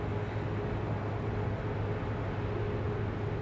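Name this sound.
car engine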